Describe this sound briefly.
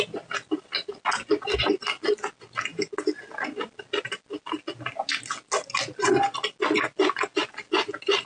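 Close-miked chewing of a mouthful of fried rice and curry eaten by hand: a dense, irregular run of short, wet mouth clicks.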